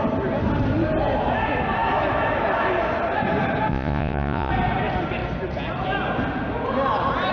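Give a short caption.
Players' voices talking across a large gym hall, with a few rubber dodgeballs bouncing and thudding on the hard sports floor.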